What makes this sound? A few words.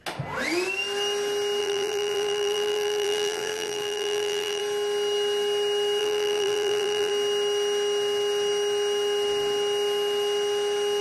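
shop vacuum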